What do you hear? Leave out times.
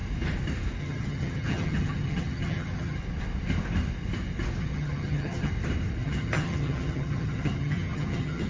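Freight train wagons rolling past.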